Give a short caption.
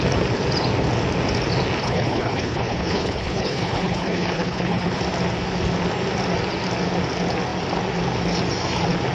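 Steady wind rush and rolling noise of a bicycle ride picked up by a bike-mounted camera, with a low steady hum underneath.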